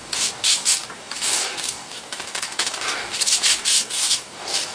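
A folded sheet of paper rustling and scraping in irregular short strokes as stone-imitation granulate is tipped from it into a crack in a wood blank.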